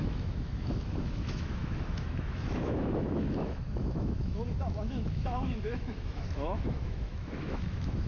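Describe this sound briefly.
Wind rushing over the camera microphone of a moving bicycle, a steady low rumble, with brief snatches of voices.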